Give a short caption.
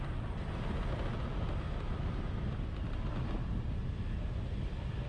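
Wind buffeting the microphone of a camera on a moving bike.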